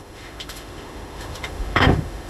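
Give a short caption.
Kindling being chopped: sharp, irregular chops of a blade into wood, sometimes two or three in quick succession.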